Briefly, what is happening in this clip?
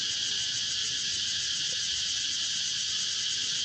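Steady, high-pitched chorus of insects droning without a break.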